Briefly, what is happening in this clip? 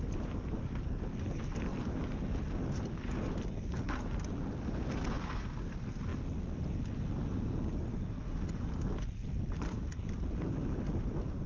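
Wind rushing over an action camera's microphone as a mountain bike descends a dirt trail at speed, with tyres rolling on dirt and frequent knocks and rattles from the bike over bumps.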